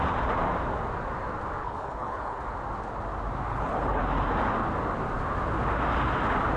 Soundscapes > Urban
Exterior ambience. Windy. Close to a busy road. AT BP4025 (X/Y) (inside Rycote's BBG with fur) into Sound Devices 302 into Sony M10 (Line input). Would be useful if Low pass EQ filter to remove the plants moved by the wind. ··························· Ambiente exterior. Soplaba viento. Cerca de una carretera concurrida. AT BP4025 (X/Y) (dentro del BBG de Rycote, con el pelo) al Sound Devices 302 al Sony M10 (Entrada de Línea). Quizás sirva con un Filtro pasa bajos para quitar la vegetación que mueve el viento.